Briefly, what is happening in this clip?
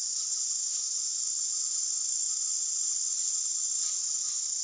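A loud, steady, high-pitched buzzing chorus of insects.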